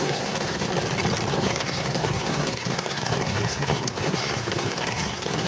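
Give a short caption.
Steady rushing noise of wind on the microphone and a small bicycle tyre rolling over asphalt, picked up by a camera mounted on the moving bike.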